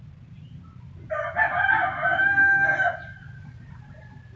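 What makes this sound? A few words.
rooster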